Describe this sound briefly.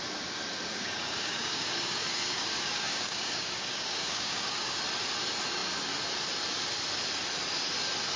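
Single-wall corrugated hose extrusion line running: a loud, steady machine rush with a high two-tone whine.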